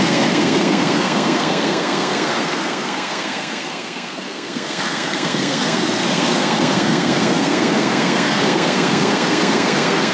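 Ocean surf breaking and washing up a sandy beach. The wash eases about three to four seconds in, then builds again as the next waves come in.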